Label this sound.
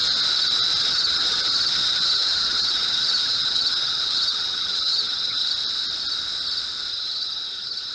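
insect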